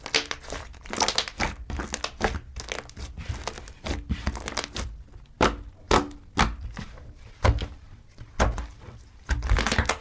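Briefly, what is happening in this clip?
Thick white fluffy slime being squeezed, stretched and pressed by hand, giving irregular runs of sticky crackling and clicking pops.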